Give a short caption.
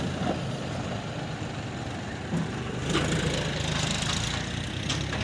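Tractor diesel engine running steadily, with a few short knocks and clanks scattered through it.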